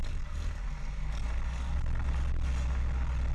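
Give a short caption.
Car driving on tarmac, heard from a camera mounted on the outside of the car: a very loud, steady low rumble of engine, tyres and wind.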